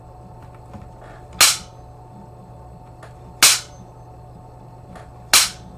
Sound effects > Objects / House appliances
TOONImpt-Blue Snowball Microphone, CU Slapstick, Slap, Human Slap, Whip, Real Nicholas Judy TDC
A slapstick slap. Use for real human slap or whip.